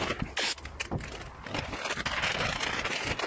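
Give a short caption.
Brown masking paper crinkling and rustling close by as it is pressed and smoothed into the car's body, with irregular scraping and crackling handling noises.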